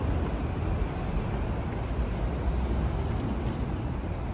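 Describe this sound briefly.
Steady city road-traffic noise: a continuous low rumble of vehicles on a street.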